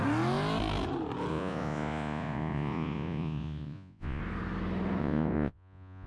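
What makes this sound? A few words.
car engine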